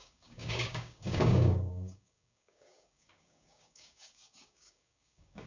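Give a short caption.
Handling noises from working on the speaker parts: scattered clicks and rubbing.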